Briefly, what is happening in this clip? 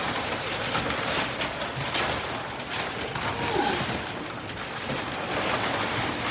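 Thick plastic mattress wrapping crinkling and rustling as it is pulled and peeled off a gel memory foam mattress.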